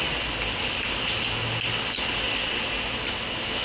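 Steady background hiss with a low hum, broken by a few faint clicks about one and two seconds in.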